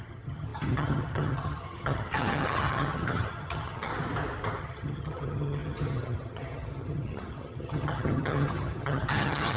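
Table tennis ball being hit back and forth in a rally: a run of short, sharp clicks as it strikes the rubber bats and bounces on the table, with two louder, busier stretches, one about two and a half seconds in and one near the end.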